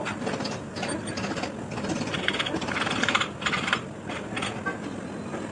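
Hand ratchet wrench clicking in quick runs as bolts are turned on a Volvo engine block, with the densest run about two and a half to three and a half seconds in.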